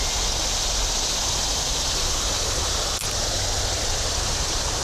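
Steady, low outdoor background hiss with one sharp click a little past halfway through.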